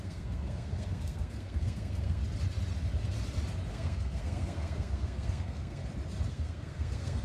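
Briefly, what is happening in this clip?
Freight train cars, covered hoppers and tank cars, rolling past on the track: a steady low rumble of steel wheels on rail.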